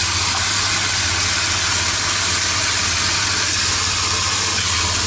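Kitchen tap running a spray of water into a stainless steel bowl of small fish, filling it: a steady hiss of water.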